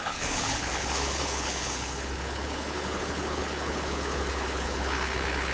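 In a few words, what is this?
car engine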